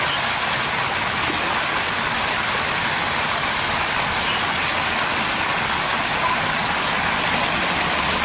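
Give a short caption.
Loud, steady rushing noise without any pitch, like running water.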